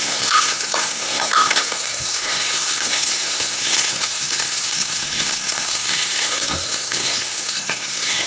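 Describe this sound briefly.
Sliced onions and green chillies frying in hot oil in a non-stick saucepan: a steady sizzle, loudest as they go in and slowly settling.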